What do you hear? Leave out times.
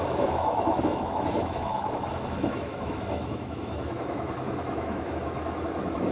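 Electric commuter train running along the track, heard from inside the train: a steady rumble of wheels on rail with a low hum and a couple of sharp knocks.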